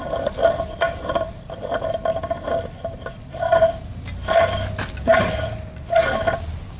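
Metal clanking: about seven sharp knocks at uneven intervals, each leaving a short ringing tone, as metal fittings are knocked and worked on the cap of a steel balloon-gas generator cylinder.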